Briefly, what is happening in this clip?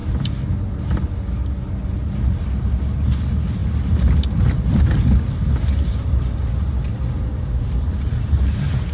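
A car being driven.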